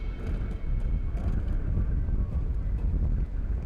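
Wind buffeting an outdoor microphone: a steady low rumble, with a few faint clicks.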